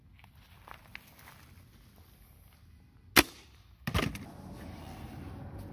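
Assaulter Deluxe mechanical slingshot rifle: a few light clicks as it is cocked, then a single sharp snap as it fires about three and a half seconds in, followed under a second later by a heavier knock.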